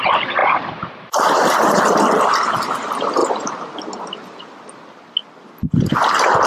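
Gusty wind buffeting the microphone outdoors. It comes in abruptly about half a second in, fades over a few seconds, and returns with a short low thump near the end.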